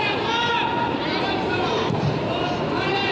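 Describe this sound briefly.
Stadium ambience during a women's football match: a steady crowd murmur with players' shouts and calls from the pitch rising through it.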